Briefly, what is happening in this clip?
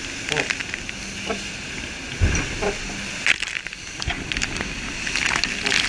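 Volvo Ocean 65 racing yacht under sail heard from on deck.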